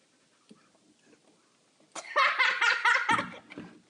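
Laughter: a burst of rapid giggling pulses lasting about two seconds, starting about halfway in after a near-silent start.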